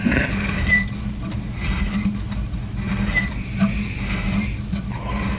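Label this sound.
hand tool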